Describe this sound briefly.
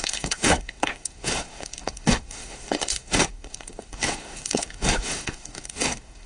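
Slime being kneaded, folded and squeezed by hand: a dense, irregular run of sticky pops and crackles.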